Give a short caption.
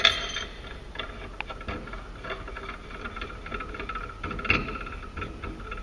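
Metal parts clank as a clutch compression tool is set onto a threaded rod over a UTV secondary clutch spring. Light, fast ticking and rattling follows as the tool is spun down the threads by hand.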